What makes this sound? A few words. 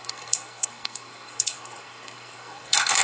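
Lego bricks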